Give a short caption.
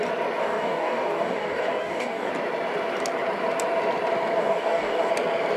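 O gauge model train rolling past close by: a steady rumble of metal wheels on the track with a steady hum, and a few faint clicks.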